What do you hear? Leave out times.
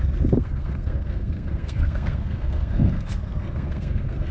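Fishing boat's engine running steadily as a low hum, with a few sharp knocks scattered through it.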